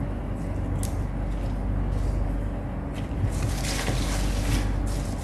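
Hands sorting fresh arugula (gergir) leaves in a plastic basin: soft rustling and crinkling of the leaves, busiest about three and a half seconds in, over a steady low hum.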